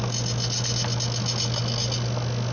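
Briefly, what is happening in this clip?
Two SG90 micro servos moving a pan-tilt camera mount.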